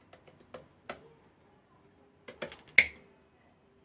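Pruning shears cutting through a woody ombú trunk: a few small clicks as the blades bite, then a quick run of clicks ending in one loud sharp snap with a short ring about three seconds in, as the blades cut through and close.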